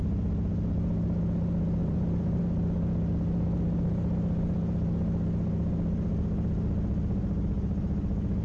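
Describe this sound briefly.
De Havilland Canada DHC-2 Beaver floatplane's engine and propeller heard inside the cabin during the landing approach: a loud, steady drone with a strong low hum that barely changes pitch.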